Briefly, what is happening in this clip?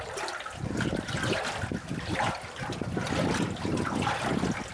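Small lake waves lapping and splashing at the water's surface in an uneven, continuous pattern of little slaps and gurgles.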